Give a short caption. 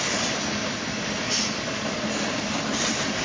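Loaded flatcars of a long freight train rolling past at close range: a steady, loud noise of steel wheels running on the rails, with brief high squeals from the wheels now and then.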